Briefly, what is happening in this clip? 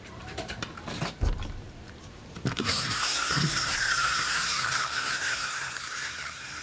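Plastic toy monster-wheel vehicles handled: scattered clicks of the wheels and their gearing turning, a few knocks.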